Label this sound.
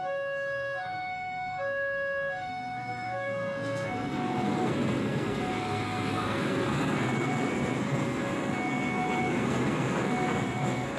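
level crossing alarm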